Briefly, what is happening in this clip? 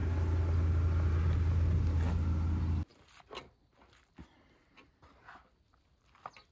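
A steady low mechanical hum, like a running vehicle.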